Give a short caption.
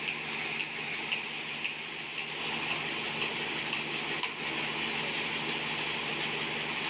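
Band sawmill running with a steady motor hum and a high, even whine.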